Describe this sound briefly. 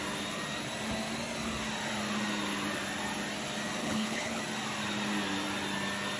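Shark NV380 upright vacuum cleaner running steadily on carpet: a constant motor hum under a rush of suction, shifting slightly in tone as it is pushed back and forth, with a few brief clicks.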